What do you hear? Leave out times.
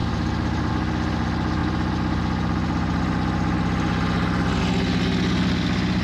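Pasquali 425 30-horsepower compact tractor's engine running steadily while pulling a mounted plough through garden soil.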